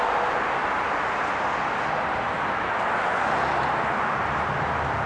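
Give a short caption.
Road traffic passing close by on a bridge roadway: a steady hiss of tyres from cars.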